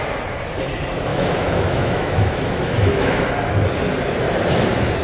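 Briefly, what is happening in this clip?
Skateboard wheels rolling over a wooden pump track, a low rumble that swells over each roller.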